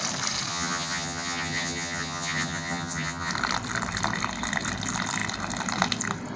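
Water poured in a steady stream into a cooking pot of chicken and vegetables, adding the cooking liquid; the pouring stops about six seconds in.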